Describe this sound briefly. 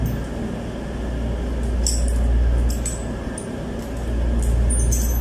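Light metallic clicks and taps of a copper-tube flaring tool's clamping bar being handled as a copper pipe is set into one of its ports, a few scattered clicks over a steady low hum.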